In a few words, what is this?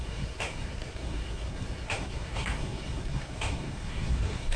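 clicking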